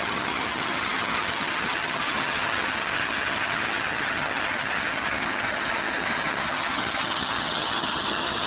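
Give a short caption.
Water running and splashing steadily down a man-made rocky cascade of boulders into a pond.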